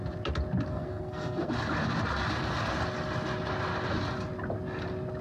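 Handling noise from a tuna being pushed and shifted in a deck-hatch fish box of ice, rock salt and seawater slurry: a few sharp knocks early on, then a rustling crunch of ice slush about one and a half seconds in. A faint steady hum runs underneath.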